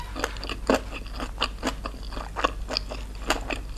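Chewing a vegetarian sushi roll with finely cut takuan (pickled daikon) and spicy sauce: a string of small, irregular clicks and light crunches from the mouth, a few each second.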